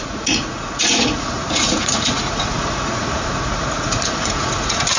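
Handling of plastic model-kit parts sprues in their clear plastic bag: light clicks of plastic on plastic and crinkling of the bag. The loudest rustle comes about a second in, with a few smaller clicks later.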